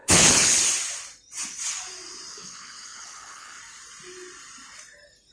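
Pressurised gas hissing out of a freezer's aluminium evaporator tubing into a cloth held over the pipe end. It comes on suddenly and loud, eases after about a second, gives two short spurts, then a lower steady hiss that stops about four and a half seconds in. The blast is flushing old oil out of the tubing.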